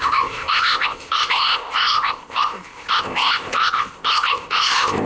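Puppy squealing and crying over and over, about two shrill cries a second, while being washed.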